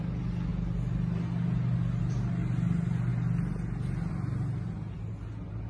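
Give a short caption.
A motor vehicle's engine passing by on the road below.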